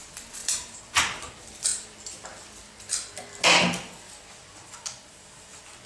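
Floral secateurs snipping gerbera stems: about six separate sharp clicks, the loudest a clack just before three and a half seconds in.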